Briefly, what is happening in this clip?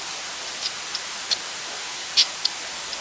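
Tip of a thin carving knife cutting petals into a firm white vegetable: faint, crisp clicks, about ten, coming irregularly.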